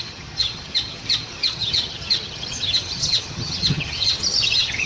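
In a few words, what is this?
bird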